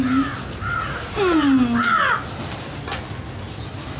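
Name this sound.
crow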